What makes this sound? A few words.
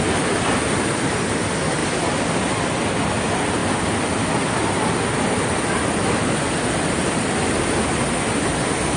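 waterfall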